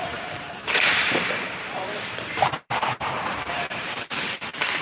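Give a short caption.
Ice hockey rink play.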